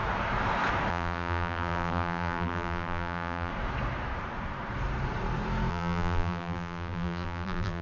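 Steady road-traffic noise, a low rumble under an even haze, with a few light clicks near the end.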